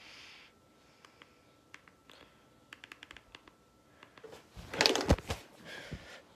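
Scattered light clicks, several in a quick run, over a faint steady high tone. About five seconds in comes a loud burst of rustling and knocking as the phone is handled and swung around.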